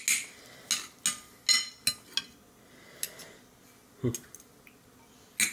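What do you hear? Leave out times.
A metal spoon clinking and scraping against a ceramic bowl as food is scooped out for feeding.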